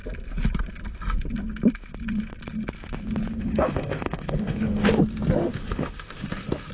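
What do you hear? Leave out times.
Sea water gurgling and sloshing around the camera in uneven surges, with scattered short knocks.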